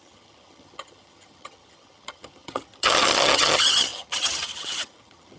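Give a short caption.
Cordless drill-driver backing screws out of timber.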